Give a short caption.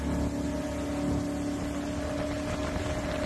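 Jet boat engine running hard with a steady drone, over rushing wind and water noise.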